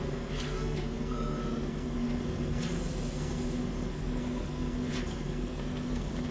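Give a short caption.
Heavy truck engine running steadily.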